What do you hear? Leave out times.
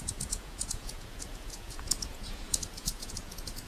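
Typing on a computer keyboard: a run of irregular, quick key clicks over a steady low hum.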